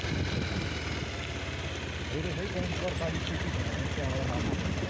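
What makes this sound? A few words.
motorcycle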